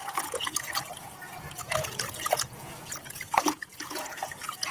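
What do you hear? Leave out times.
Wet sand blocks crumbled by hand into a basin of water: gritty crunching and crackling as the lumps break, with sand and water splashing, trickling and dripping back into the basin.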